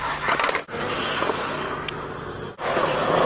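Skateboard wheels rolling on concrete, with several sharp clacks of the board popping and landing. The sound cuts off abruptly twice, about half a second in and about two and a half seconds in.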